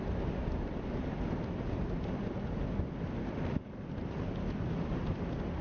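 Steady wind rush and road noise inside a Toyota 60 Series LandCruiser driving along an outback dirt road, with wind buffeting the microphone. The noise dips sharply for a moment about three and a half seconds in.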